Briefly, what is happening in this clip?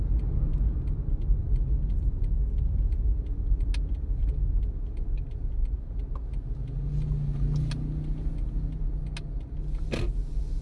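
Car cabin noise while driving: a steady low rumble of engine and tyres on the road.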